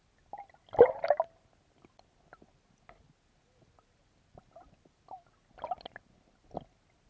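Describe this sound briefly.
Water sound picked up by a submerged camera: scattered gurgles and sharp knocks.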